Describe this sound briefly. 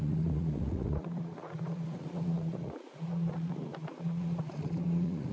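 Tour boat's engine droning steadily as the boat cruises, a constant hum with overtones. Wind rumbles on the microphone and drops away now and then.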